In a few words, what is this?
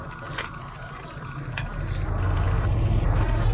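cat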